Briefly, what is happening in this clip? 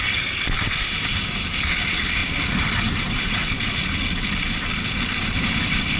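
Skis sliding over packed snow, a steady scraping hiss with a low rumble underneath.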